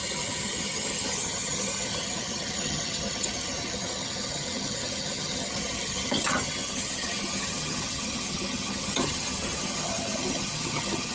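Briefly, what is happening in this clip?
Steady hiss of a lit brazing torch flame.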